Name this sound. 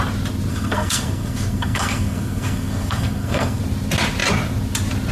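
knocking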